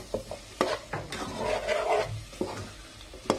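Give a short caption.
Metal spatula stirring and scraping taro root pieces and chopped tomato around an aluminium pot, with irregular clinks against the pot, over a light sizzle of frying oil.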